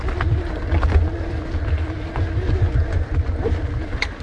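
E-mountain bike riding up a loose gravel road: tyres crunching over stones with scattered sharp ticks, a steady low motor hum, and wind rumbling on the microphone.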